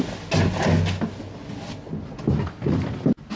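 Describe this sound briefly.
A door being handled in a small room: a series of short knocks and thuds.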